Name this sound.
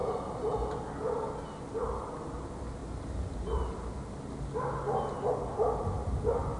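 dog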